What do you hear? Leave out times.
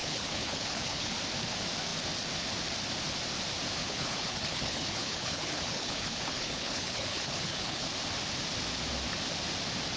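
Whitewater rapid rushing: a steady, even hiss of churning river water.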